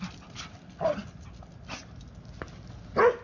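Dogs at play, giving a string of short barks and yips, the loudest about three seconds in.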